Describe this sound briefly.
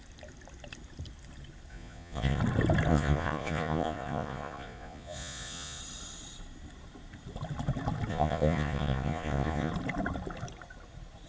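Scuba diver breathing through a regulator underwater, heard through the camera's waterproof housing.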